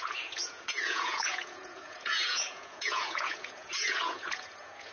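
A metal spatula stirring watery curry gravy in a steel kadhai, the liquid sloshing and swishing in a string of short strokes with the odd scrape against the pan.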